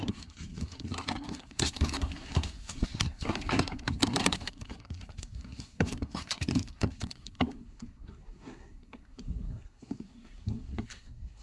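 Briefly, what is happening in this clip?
Water splashing and slapping irregularly against a kayak's hull, with wind rumbling on the microphone.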